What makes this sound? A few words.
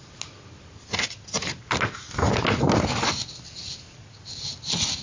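paper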